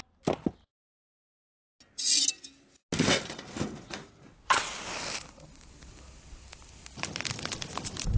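Lump charcoal clattering into a steel uchag stove, then a sharp metal clack as the stove's front door lever is worked. Near the end a fire crackles and builds in the stove.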